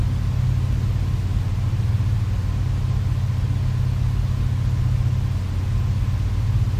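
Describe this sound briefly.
A steady low rumbling drone of held deep tones that shift pitch a couple of times, with a faint high tone above it.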